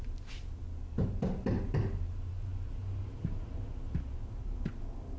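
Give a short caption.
Knocking on a door.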